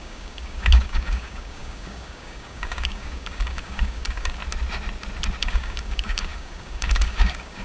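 Mountain bike rolling over a bumpy dirt trail, its chain and parts clicking and rattling irregularly, with heavier clattering knocks over the bumps about half a second in, around two and a half seconds in and again near the end.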